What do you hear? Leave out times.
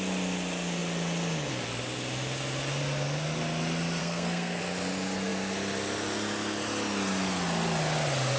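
A turbocharged diesel engine in an International Pro Farm pulling tractor runs hard under the load of the sled.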